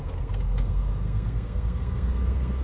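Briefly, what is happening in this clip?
Cabin noise inside a moving 1951 Nash Statesman: the low, steady rumble of its flathead straight-six engine and the road, swelling and easing a little as the car drives, with a faint steady hum above it.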